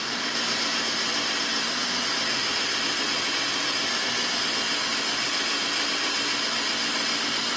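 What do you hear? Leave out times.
Cordless drill running steadily under light pressure as it drills out a copper rivet through a leather stirrup-buckle tongue.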